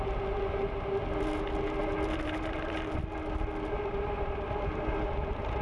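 Wind rushing over a road bike's handlebar-mounted action camera while riding on pavement: a loud, steady rumble with droning tones above it. A second, slightly lower tone joins about a second in and drops out near the end.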